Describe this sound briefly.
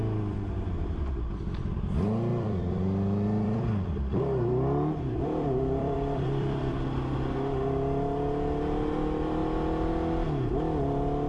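Honda CBR650R's inline-four engine through a MIVV MK3 full exhaust, under way: the revs climb and fall repeatedly with gear changes.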